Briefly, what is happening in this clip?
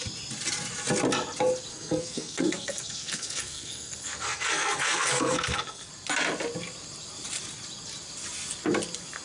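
Hollow green bamboo poles being handled: scattered sharp wooden knocks as they are set down and struck against each other, with a few longer stretches of scraping and rubbing. A steady high insect chirring runs underneath.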